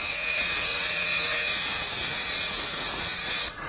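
Bench grinder's flap disc grinding a 30 mm cartridge case, which turns out to be stainless steel, taking the weathered patina down to bare, shiny metal. It is a steady, loud hiss of abrasive on metal that stops suddenly near the end.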